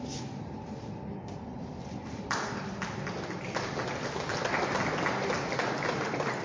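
A group of people applauding. It breaks out suddenly about two and a half seconds in, swells, and tails off near the end, over a low room murmur.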